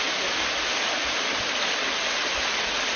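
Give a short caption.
Mountain stream water running and splashing down bare rock slabs into a pool, a steady rush.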